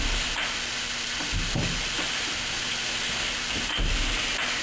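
Repeated strokes of a lathe-mounted broaching cutter shearing teeth into a steel gear blank. Each stroke is a low scraping thud with a sharp click, coming near the start, just under two seconds in and about four seconds in.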